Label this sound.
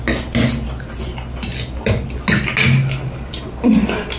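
cutlery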